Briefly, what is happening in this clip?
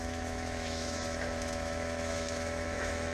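Small engine of a grass cutter running steadily, holding one constant pitch.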